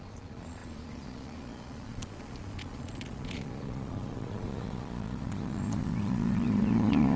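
A motor vehicle passing by: a low engine hum that swells to its loudest about six and a half seconds in, then eases off. A few faint clicks, and near the end a quick run of short high chirps.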